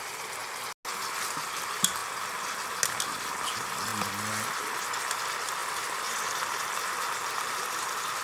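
Oxtails sizzling steadily as they brown in oil in a non-stick pot, with a few sharp clicks of metal tongs turning them. The sound cuts out briefly about half a second in.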